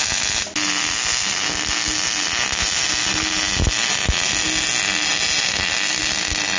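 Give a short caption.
MIG welder arc crackling and hissing steadily as it lays a bead on steel tubing, with a few brief breaks where the trigger is released.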